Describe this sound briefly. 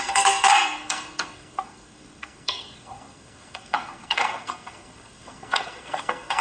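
Metal clinking and rattling as a chrome motorcycle front fender is handled and fitted between the fork legs.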